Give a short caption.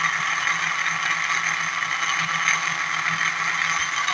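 Bedini SHK pulse motor/generator running.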